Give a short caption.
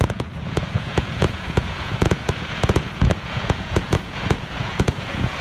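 Aerial fireworks display.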